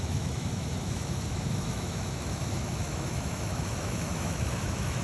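Wind buffeting the microphone, heard as an uneven low rumble over a steady hiss.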